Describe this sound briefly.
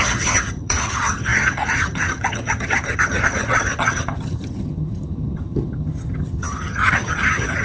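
Ceramic pestle grinding and rubbing a cream-and-powder mixture round a ceramic mortar, in spells of scraping with short pauses, as the powder is triturated into the cream base. There are a few sharp knocks of pestle on mortar.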